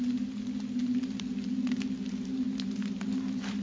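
A steady low hum, with faint scattered ticks over it.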